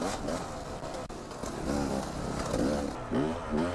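Dirt bike engine revving up and down again and again while it is ridden over rough ground, with wind noise and rattling from the bike.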